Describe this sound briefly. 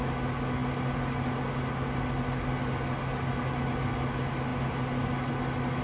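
Steady whir of a running desktop PC's cooling fans and power supply, with a constant low hum under it.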